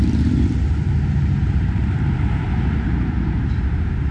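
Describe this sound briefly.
Busy city street traffic: a steady engine rumble.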